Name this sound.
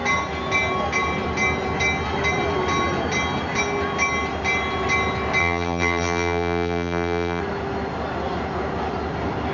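train horn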